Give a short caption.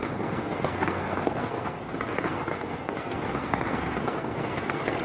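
A dense, continuous barrage of fireworks, a steady loud mass of crackles and bangs with a low rumble underneath and no single report standing out.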